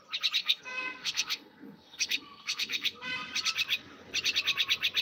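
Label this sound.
myna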